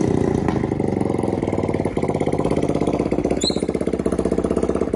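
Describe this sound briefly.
Small motor scooter engine running with a fast, even pulsing beat.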